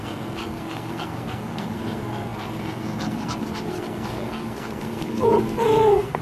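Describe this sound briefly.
Parti Pomeranian puppies at play, with faint scattered clicks and scuffling.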